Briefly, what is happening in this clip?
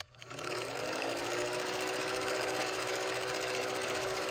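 Film projector running: a fast, even mechanical clatter over a steady hum, starting with a click and ending with a sharp click before it winds down.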